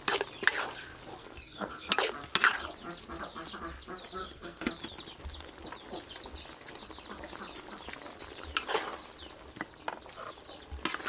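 A metal ladle clanks and scrapes against a wok in sharp knocks, a few near the start and again near the end. Between them a bird chirps rapidly, several short falling peeps a second.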